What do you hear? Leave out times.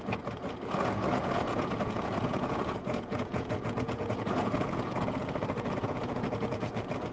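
Computerised embroidery machine stitching lettering into fleece: a steady, rapid run of needle strokes with the carriage whirring.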